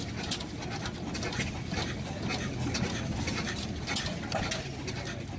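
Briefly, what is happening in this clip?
Large antique flywheel stationary gas engine running, with sharp pops at uneven intervals, about six in all, over a steady low hum.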